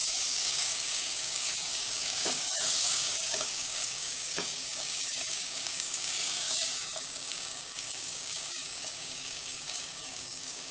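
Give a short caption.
Minced meat (keema) sizzling in hot oil with onions and spices in a nonstick pan while a wooden spatula stirs and scrapes it, browning it in the bhuna stage.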